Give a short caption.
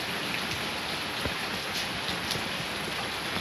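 Steady rain falling on the street, easing a little, with runoff water running down the sidewalk and street.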